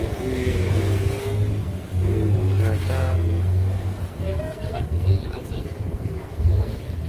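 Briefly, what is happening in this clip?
Wooden fishing canoe under way on open water: a low, fluctuating rumble from the boat and wind on the microphone, with indistinct voices throughout.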